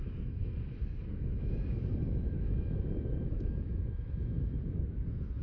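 Multirotor drone's propellers running steadily, heard from its own camera: a heavy low rush of air over the microphone with a faint, slightly wavering whine on top.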